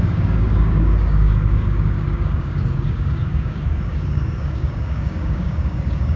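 G-scale model diesel train (USA Trains NYC PA-1/PB-1 set) running on analog power along garden-railway track: a steady low rumble with faint scattered clicks, and a faint thin high whine coming in about halfway through.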